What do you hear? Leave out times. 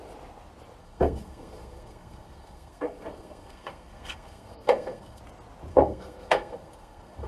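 Irregular knocks and clicks, about fifteen, some much louder than others, as a spanner is worked stroke by stroke on a very tight, long-seized fastener.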